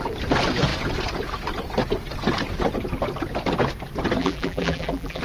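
Water splashing and lapping against the hull of a small wooden sailboat under sail, in quick irregular slaps over a steady low rumble.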